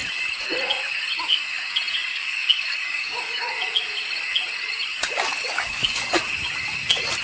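Crickets chirping in a steady high trill, with small pips about twice a second. A few scattered short clicks and plinks sound over it.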